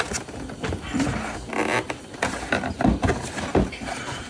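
Light clicks and knocks of motorcycle trim covers and the dash display being fitted back in place, with two sharper knocks about three seconds in.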